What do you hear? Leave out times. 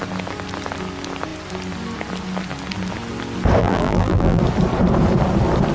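Steady rain falling, with the tick of individual drops.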